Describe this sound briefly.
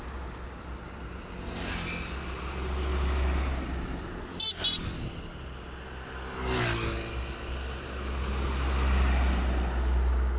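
A line of heavy diesel trucks driving past one after another, with a deep engine drone and tyre noise that swells and fades with each truck.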